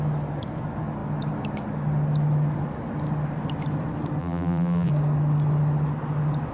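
Steady low hum over a rushing background noise, swelling and easing slightly in loudness, with faint short high ticks scattered through.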